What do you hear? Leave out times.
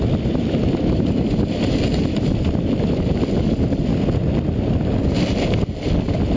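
Rushing wind buffeting a GoPro's microphone while riding fast down a ski run.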